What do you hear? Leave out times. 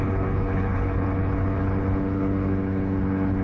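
Yamaha 40 hp outboard motor running steadily at high speed, pushing a passenger longboat, with the rush of wind and water underneath.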